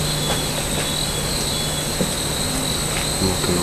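Forest insects, crickets or similar, calling in a steady, continuous high-pitched trill, faint, with a few scattered soft clicks.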